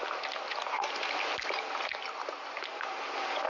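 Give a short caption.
Wet squishing and crunching of food being squeezed by hand and eaten.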